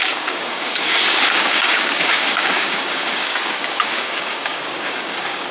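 Crackling, rustling patter with scattered sharp clicks, loudest between about one and three seconds in, over a faint high steady insect buzz that is heard again near the end.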